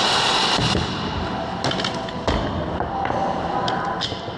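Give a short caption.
Scattered sharp cracks and clicks of airsoft guns firing and BBs striking, unevenly spaced.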